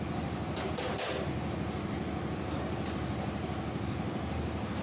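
Steady metalworking noise from a corded power tool on a steel door panel, with two sharp knocks about a second in.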